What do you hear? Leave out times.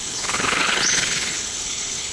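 Outdoor nature ambience.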